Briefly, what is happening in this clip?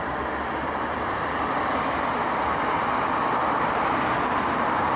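Road traffic going by: a hiss of tyres and engines that swells and fades several times as vehicles pass.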